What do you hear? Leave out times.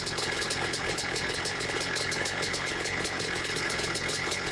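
1982 Husqvarna CR 430 two-stroke single-cylinder motocross engine running.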